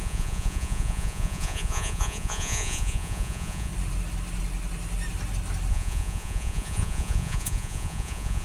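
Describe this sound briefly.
Steady engine and road noise of a moving vehicle heard from inside its cabin, a continuous low drone.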